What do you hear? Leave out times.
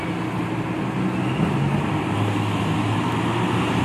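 Diesel engine of a coach bus pulling out and driving past close by, its engine hum growing loudest as it passes and easing as it moves off.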